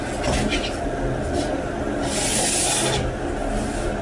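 Hands handling black cotton-fleece sweat shorts laid on a desk: a single soft knock about half a second in, then a brief rustling swish of the fabric about two seconds later, over a low steady background hum.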